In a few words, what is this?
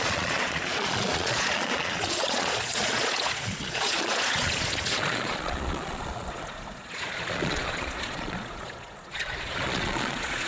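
waves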